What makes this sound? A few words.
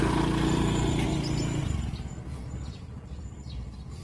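hammer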